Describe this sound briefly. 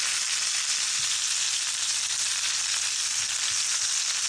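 Ribeye steak frying in bubbling butter in a pan: a steady sizzling hiss.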